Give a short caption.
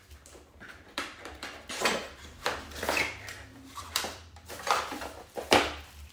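Unpacking a keypad deadbolt lock.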